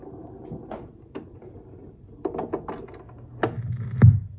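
Turntable tonearm being lifted, swung over and cued onto a spinning 7-inch vinyl single: a series of small mechanical clicks, then a low thump about four seconds in as the stylus lands in the groove.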